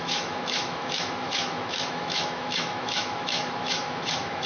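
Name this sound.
knife cutting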